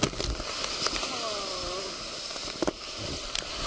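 Water rushing and splashing over a camera riding down a water slide, with many sharp crackling knocks as spray and water strike the camera and its microphone.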